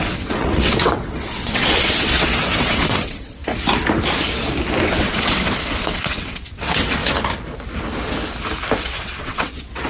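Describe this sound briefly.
Hands squeezing and crumbling handfuls of powdery gym chalk. The loose powder crunches and hisses as it falls back onto the pile. Scattered sharper crunches come through.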